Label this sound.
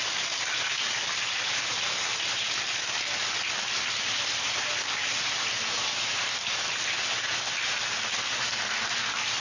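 rain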